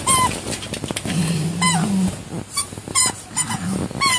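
Small dogs, a Yorkshire terrier and a chihuahua, play-growling low with several short high-pitched whines in between.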